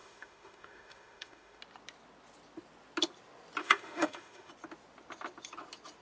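Small screwdriver clicking and tapping against the plastic housing of a Bestway hot tub pump while prying out the old little black impeller-shaft caps: scattered light clicks, with a few sharper ones about two and a half and three and a half seconds in.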